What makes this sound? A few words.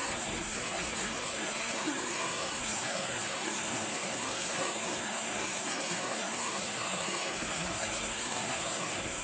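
blower fan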